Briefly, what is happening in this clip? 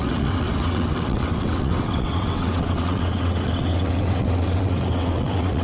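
Steady low engine drone of a coach bus driven close ahead and alongside, mixed with tyre and road noise.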